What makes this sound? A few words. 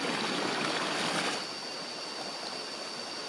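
stream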